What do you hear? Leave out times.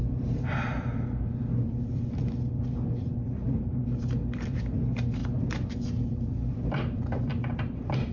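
Tarot cards being handled on a table.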